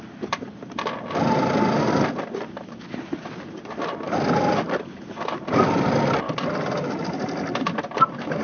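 Domestic sewing machine stitching through denim along a zipper, edge-stitching a jeans fly. It runs in three short bursts of about a second each, with pauses between.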